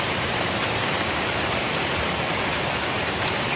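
Steady rain falling on open water, an even hiss, with one faint click about three seconds in.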